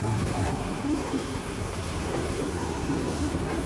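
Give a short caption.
Diesel engine of a crawler excavator running steadily.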